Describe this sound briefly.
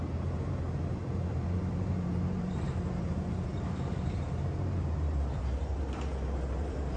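City bus engine running with a loud low hum, heard from inside the bus as it drives.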